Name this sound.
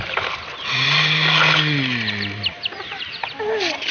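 voice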